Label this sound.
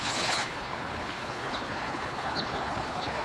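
ambience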